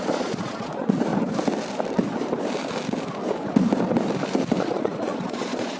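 Fireworks display: a dense, continuous crackle of bursting shells and crackling stars, with one sharper bang about three and a half seconds in.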